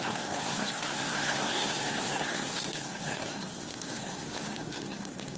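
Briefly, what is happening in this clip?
Hot sugar syrup, cooked to just shy of 300 °F (near the hard-crack stage), sizzling and bubbling in a saucepan as vanilla extract is stirred in with a silicone spatula. The hiss fades gradually as the bubbling settles, with a few light clicks of the spatula against the pan.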